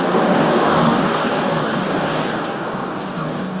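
Steady rushing background noise that slowly grows fainter, with a few faint clicks in the second half.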